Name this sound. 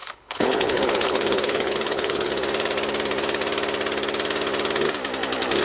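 chainsaw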